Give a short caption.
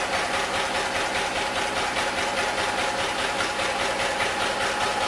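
Lister CS 6/1 single-cylinder slow-speed diesel running steadily while driving a generator, its exhaust going out through twin car silencers: a slow, even beat of firing strokes, with a steady tone over it.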